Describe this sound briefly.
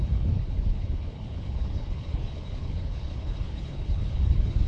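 Boeing 747-8F freighter's jet engines running at taxi power: a steady low rumble with a faint high whine on top, swelling a little a couple of times.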